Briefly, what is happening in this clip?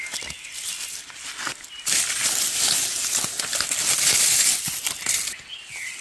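Gloved hands rustling through dry pine-needle and leaf litter, with small snaps and clicks as parasitic plant shoots are plucked from the forest floor.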